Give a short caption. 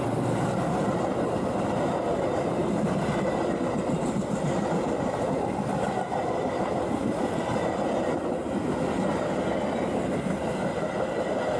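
Metra commuter train led by an EMD F40PH diesel locomotive approaching and passing.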